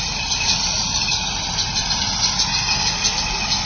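Tractor running steadily while pulling a small square baler at work in the field, with faint irregular ticks from the machinery.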